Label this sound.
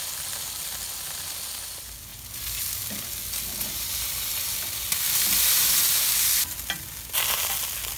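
grilling chicken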